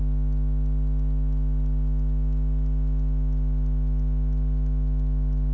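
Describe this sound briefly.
Steady electrical mains hum from the washing machine, switched on abruptly just before and holding unchanged, with no drum tumbling.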